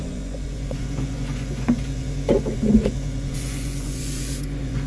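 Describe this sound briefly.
Airbrush spraying thinned acrylic paint.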